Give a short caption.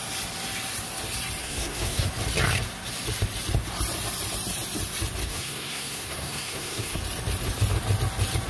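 McCulloch 1385 canister steam cleaner hissing steadily as steam jets from its wand onto the truck's upholstery and trim.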